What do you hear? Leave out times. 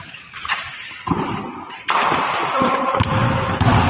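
Basketball game noise on a concrete court.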